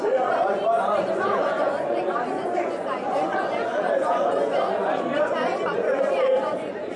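Indistinct chatter of several people talking at once, with no clear single voice.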